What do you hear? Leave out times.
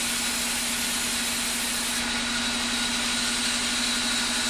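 Large sawmill band saw running steadily with its blade rasping through jackfruit-wood boards, under a constant machine hum.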